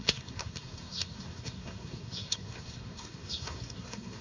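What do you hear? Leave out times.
Snails being sucked noisily out of their shells.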